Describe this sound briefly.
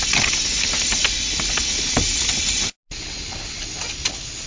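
Backhoe loader's diesel engine running steadily, with scattered sharp metallic clinks and knocks from work on the hoisted excavator cabin.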